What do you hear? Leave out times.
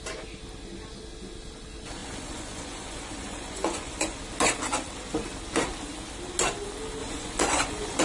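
Instant noodles simmering in water in a frying pan with a faint sizzle.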